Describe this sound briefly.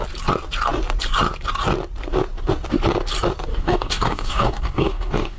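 A person biting and chewing chunks of hard ice: a dense, continuous run of sharp crunches and cracks as the ice breaks between the teeth.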